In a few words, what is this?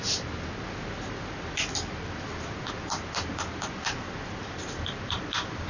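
clicks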